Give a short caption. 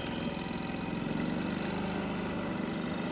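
Westinghouse iGen4500 inverter generator's single-cylinder four-stroke engine restarting: a sharp click.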